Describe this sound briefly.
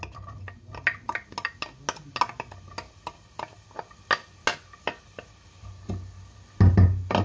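A wooden spoon scrapes and taps chopped onion and garlic out of a ceramic bowl into a saucepan of oil, making a quick run of clinks and knocks, some of them ringing briefly.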